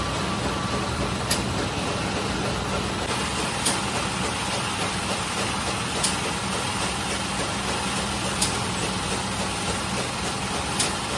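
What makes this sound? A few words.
bread machine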